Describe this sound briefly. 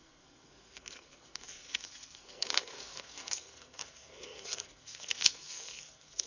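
Paper pages of a handmade journal being turned and handled.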